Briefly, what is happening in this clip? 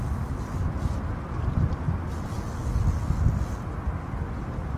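Strong wind buffeting the microphone.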